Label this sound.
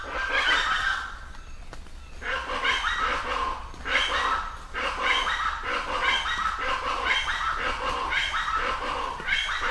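animal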